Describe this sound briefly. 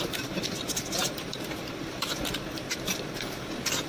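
Close-up eating sounds.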